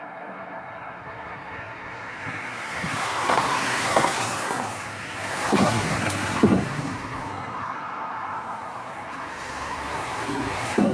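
Traffic passing over a highway bridge expansion joint: a steady tyre rush that swells as vehicles go by, broken by sharp clunks as their wheels strike the joint, several times, the loudest about six and a half seconds in.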